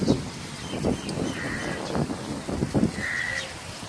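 Crows cawing: about five short, harsh calls spread over a few seconds.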